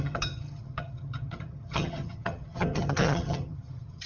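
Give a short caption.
Metal clinks and rattles of rear drum brake parts being worked by hand: the shoes, return springs and hold-down pins coming off the backing plate.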